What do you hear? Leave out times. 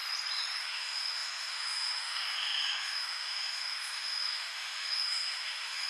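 Pre-dawn tropical night chorus.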